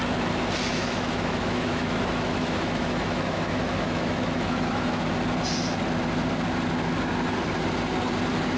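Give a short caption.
Large diesel truck engine idling steadily.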